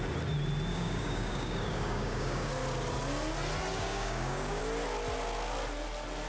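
Two drag-race cars, an old-school Chevrolet Nova and a Corvette, running at full throttle. Their engines rumble loudly at first, then from about two and a half seconds in rev up through several gear changes as the cars pull away.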